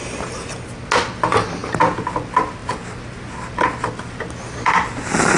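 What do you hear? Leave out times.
Handling noise: scattered light clicks and taps.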